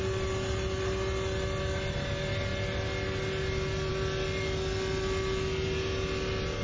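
An engine running steadily: a constant drone with an even low hum that does not rise or fall.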